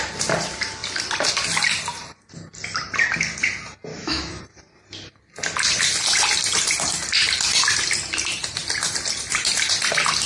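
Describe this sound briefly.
Two young ducks splashing and paddling in a small plastic basin of water: irregular splashes and sloshing.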